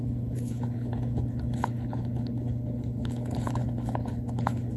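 Pen writing on lined paper: faint scratching with a few soft ticks of the pen tip as the words are written, over a low steady hum.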